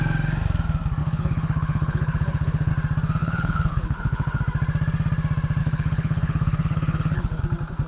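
Motorcycle engine running steadily at low revs, a rapid even thudding, as the bike creeps slowly along the road edge.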